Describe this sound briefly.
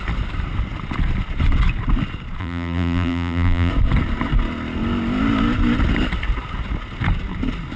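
Husaberg enduro motorcycle ridden along a rough forest trail, its engine revving up and easing off again and again. There are frequent knocks and rattles from the bike jolting over the ground, over a low rumble.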